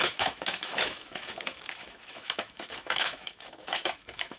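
Clear plastic blister packaging of a boxed figurine crinkling and crackling as it is handled and pulled apart, in a run of irregular sharp crackles.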